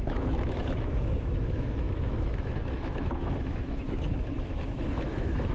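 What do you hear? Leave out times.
Mountain bike ridden fast down a dry dirt trail: wind rushing over the microphone, tyres rumbling over the ground and the bike rattling, with scattered clicks and knocks over bumps.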